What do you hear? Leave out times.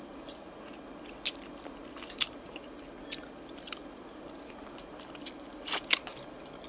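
Close-miked chewing of oven-roasted chicken wings eaten by hand, with scattered short, sharp mouth clicks and smacks over a steady low background hum.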